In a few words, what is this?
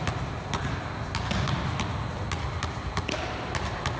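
basketball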